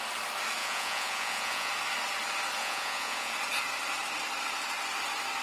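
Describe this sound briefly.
Engine sound of a DCC sound-equipped HO scale model diesel locomotive, played through its small onboard speaker: a steady mid-pitched run with little deep bass.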